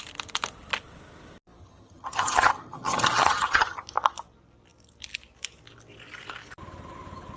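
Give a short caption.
Car tyre rolling over and crushing plastic objects: several separate bursts of crunching and crackling.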